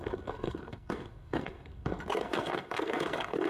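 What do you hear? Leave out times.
A small white box being slammed again and again onto asphalt.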